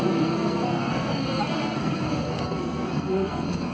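Cabin noise inside a Mercedes-Benz OC500LE city bus on the move: its OM936 six-cylinder diesel engine and road noise make a steady drone.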